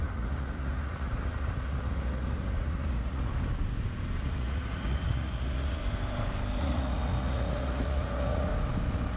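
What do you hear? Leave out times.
BMW F800GS's 798 cc parallel-twin engine with its original exhaust, heard from the saddle while riding. The engine note rises and falls with the throttle.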